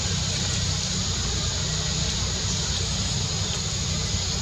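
Steady outdoor background noise: a low hum with an even hiss above it, and no distinct calls or knocks.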